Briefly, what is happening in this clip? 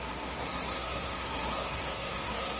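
Gas-engine ventilation fan running steadily, with an even high whine over the engine, as it blows smoke out of the burned building.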